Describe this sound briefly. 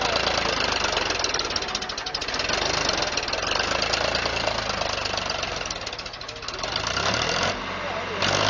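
Powertrac 434 DS tractor's three-cylinder diesel engine working hard under heavy load as it pulls a loaded sand trolley through deep sand.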